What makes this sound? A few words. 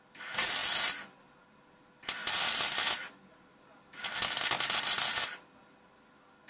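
MIG welder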